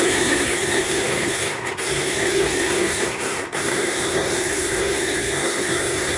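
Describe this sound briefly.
Electric mini food chopper running, chopping onions, green chillies, tomato and egg into a paste: after a few faint clicks.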